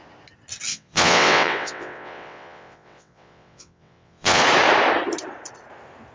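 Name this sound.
pistol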